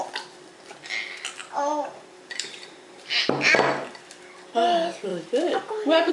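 Young children babbling and vocalizing without clear words, in short rising and falling bursts that grow busier in the second half.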